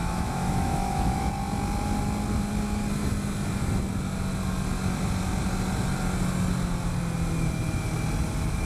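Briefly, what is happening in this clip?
2011 Kawasaki Ninja 650's parallel-twin engine running at moderate, steady revs on the move.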